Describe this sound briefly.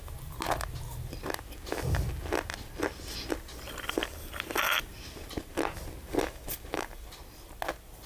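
Crunchy, brittle white sticks being bitten and chewed right at the microphone.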